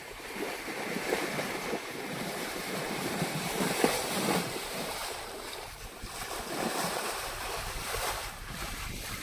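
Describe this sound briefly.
Water swishing and splashing along the bow and hull of a large sailing yacht moving through a calm sea.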